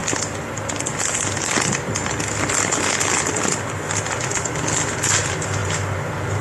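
Packaging crinkling and rustling as it is handled, in irregular bursts of short crackles.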